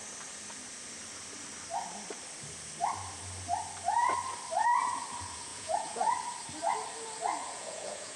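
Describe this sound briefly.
Steady high-pitched hiss of summer insects, typical of cicadas.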